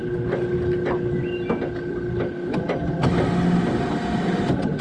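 Spinning reel being cranked to retrieve a lure, its gears giving a steady whir with scattered clicks; the whir shifts higher a little past halfway.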